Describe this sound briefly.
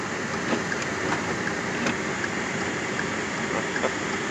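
Blizzard wind blowing hard around a stopped vehicle.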